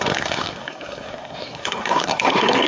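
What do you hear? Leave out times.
Specialized Stumpjumper mountain bike clattering and rattling over a bumpy dirt trail, picked up through its frame-mounted camera: sharp knocks and tyre noise come in rough bouts.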